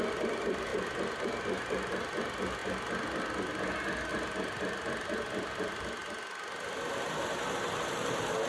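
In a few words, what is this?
model train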